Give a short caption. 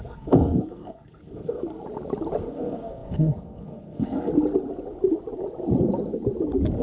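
Muffled underwater sloshing and gurgling of water moving around a submerged camera, with swooping low tones.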